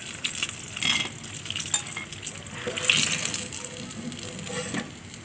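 Chicken pieces deep-frying in hot oil with a steady sizzle. A wire mesh strainer scrapes and knocks lightly against the pan a few times as the fried pieces are lifted out.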